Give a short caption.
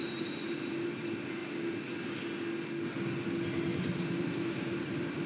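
CNC lathe turning a crankshaft: a steady machine hum with a continuous mid-pitched tone.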